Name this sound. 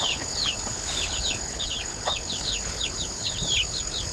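chicken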